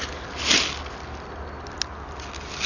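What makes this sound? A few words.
forest litter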